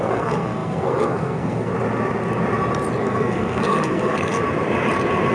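Steady background noise, like a distant aircraft or traffic hum, with a faint steady tone. No distinct loud crunches stand out.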